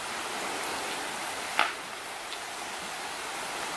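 Shallow forest creek flowing steadily, an even rushing of water, with one short sharp click a little over a second in.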